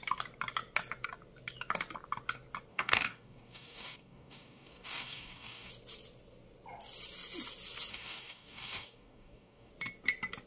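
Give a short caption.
A spoon clinking against a drinking glass as a drink is stirred, among crinkling and tearing of plastic packaging and a rustling plastic bag. The sound is a run of short clinks and crackles.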